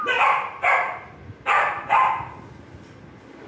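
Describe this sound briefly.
Dog barking: about a dozen short, sharp barks in two quick runs with a brief pause between them. Two high, thin, wavering tones rise and fall among the barks.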